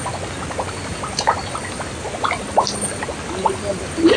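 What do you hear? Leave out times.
Small, faint water sounds of a soft frog lure being worked across the surface of still water on a fishing line, over a quiet background.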